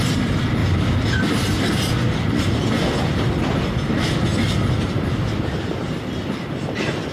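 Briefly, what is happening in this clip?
Freight train wagons rolling past, the wheels clacking rhythmically over rail joints.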